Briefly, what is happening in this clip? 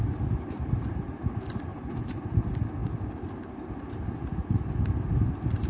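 Plastic tiles of a sliding 15-puzzle giving faint scattered clicks as they are pushed, over a louder low rumbling background noise.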